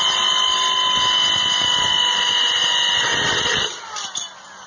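Compact circular saw's electric motor and blade running with a steady whine. It is switched off about four seconds in, and the pitch falls as the blade spins down.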